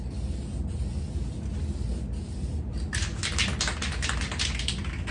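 Aerosol spray can of automotive paint hissing steadily in short passes for about three seconds. Then comes a fast rattle, about seven or eight clicks a second, typical of the can's mixing ball as the can is shaken.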